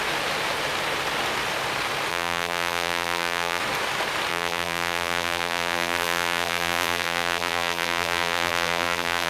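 Steady rain falling, an even hiss with no distinct drops or calls standing out.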